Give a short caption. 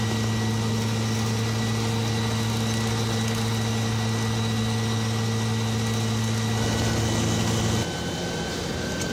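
Old car driving at highway speed, heard from inside the cabin: a steady engine drone with a thin high whine.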